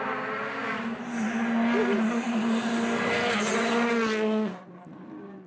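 Rally car engine running at high revs, its pitch held nearly level with small dips, getting louder about a second in and cutting off suddenly about four and a half seconds in.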